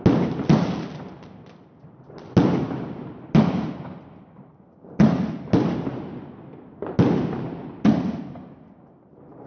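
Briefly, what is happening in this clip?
Aerial fireworks bursting in the sky.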